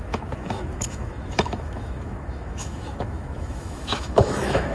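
Skateboard set with its tail on the coping of a concrete bowl, knocking lightly against it a few times, then one sharp clack about four and a half seconds in, over steady background noise.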